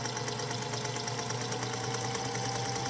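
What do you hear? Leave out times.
1952 Singer Featherweight sewing machine, freshly cleaned and re-oiled, running under load as it stitches through fabric: a steady motor whine over fast, even needle clatter.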